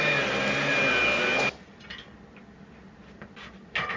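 Vacuum cleaner running, a steady motor whine over a rushing hiss, which cuts off abruptly about one and a half seconds in. A few faint knocks follow.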